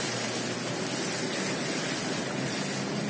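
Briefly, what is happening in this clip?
A river longboat's outboard engine running steadily under way, with water rushing along the hull and wind on the microphone.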